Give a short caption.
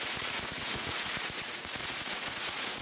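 Small Category 1 ground fireworks burning on pavement: a loud, dense, continuous crackle of many tiny pops as they spray sparks.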